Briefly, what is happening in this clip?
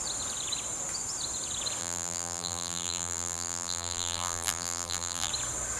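Diesel-electric locomotive running light and approaching slowly.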